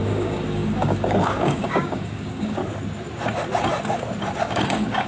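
A thin metal rod scraping and rubbing against a plastic RC boat hull in short, irregular strokes, with a few sharper clicks.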